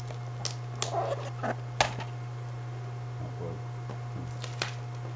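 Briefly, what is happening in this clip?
Plastic DVD case being handled and opened: a scattered series of sharp clicks and light rattles.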